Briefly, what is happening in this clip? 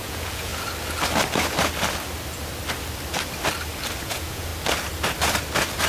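Spinning reel being cranked in short spells during a twitch-and-pause lure retrieve, giving irregular clusters of sharp clicks.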